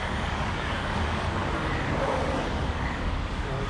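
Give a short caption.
Busy street traffic with a steady low rumble, and car horns tooting several times at irregular intervals.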